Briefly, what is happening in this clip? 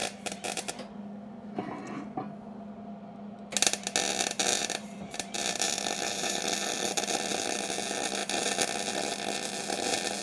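MIG welder arc crackling and spitting steadily while a bead is run around a stuck wheel-bearing race inside a truck hub.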